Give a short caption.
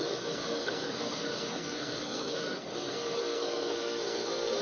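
An old Ingersoll-Rand (IR) bench grinder running under load, its wire wheel scrubbing rust off a steel trailer hitch ball. It gives a steady hiss of wire on metal over the motor's hum, with three brief let-ups. The motor holds its speed under hard pressure, which the owner takes as the sign that the newly fitted run capacitor is working.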